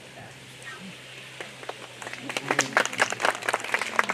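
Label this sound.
applause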